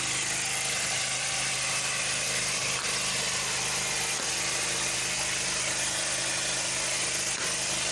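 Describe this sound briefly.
A small engine running steadily with an even hum, and a few brief clicks over it.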